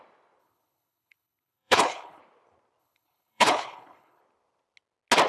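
Smith & Wesson Equalizer 9mm pistol fired three single shots, slow and evenly paced about 1.7 seconds apart, each a sharp crack with a brief fading echo.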